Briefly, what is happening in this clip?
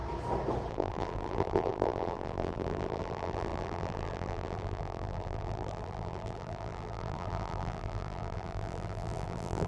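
CPTM Line 8 electric commuter train running along the track, heard from inside the passenger car: a steady low rumble of wheels on rails, with a few clicks over the rail joints.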